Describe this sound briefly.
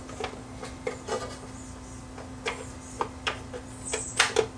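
Scattered plastic and metal clicks, taps and knocks as the carousel tray assembly of a five-disc CD changer is handled and fitted into its chassis.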